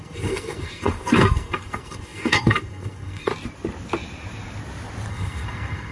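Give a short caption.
Irregular clicks and knocks of hard plastic and metal as the gas tank of a Troy-Bilt TB230 lawn mower is fitted back onto its engine by hand.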